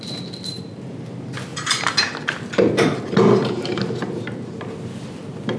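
Light clicks and knocks of a metal swivel castor being handled and set against the end of a pine workbench leg, the loudest knock about three and a half seconds in.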